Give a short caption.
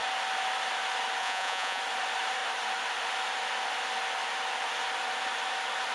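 Steady rushing hiss of a cruise ferry's machinery and ventilation heard on deck while under way, with a steady whine running through it.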